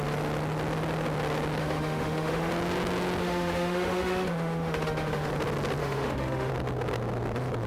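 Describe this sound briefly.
Banger racing car's engine heard from inside its stripped cabin, running hard with the revs rising and falling as it drives round the shale track.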